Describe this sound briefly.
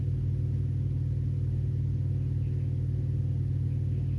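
A steady low hum.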